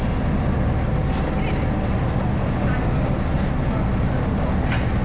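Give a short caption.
River sightseeing boat's engine running steadily, a constant low drone heard from on board.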